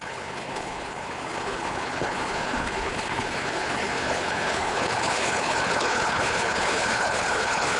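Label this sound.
sawmill engine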